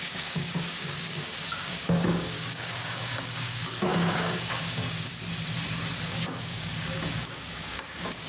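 Chicken pieces sizzling in hot oil in a wok, with a metal spatula stirring and scraping against the pan now and then. The scrapes are loudest about two and four seconds in.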